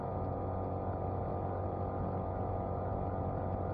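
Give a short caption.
Outboard motor on a small flats skiff running steadily at high speed while the boat planes, with water rushing off the hull. The engine note holds steady with no change in pitch.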